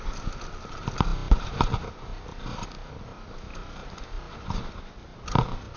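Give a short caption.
Downhill mountain bike being ridden over rough trail: irregular rattling and sharp knocks as the wheels, suspension and chain take rocks and roots, with wind and tyre noise beneath, several heavy hits at uneven intervals.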